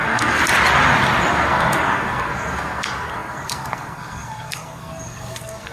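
Eating sounds from crispy fried chicken wings: sharp clicks of biting, chewing and lip-smacking, scattered through the second half. Under them, a rushing noise with a low hum swells during the first two seconds and then fades.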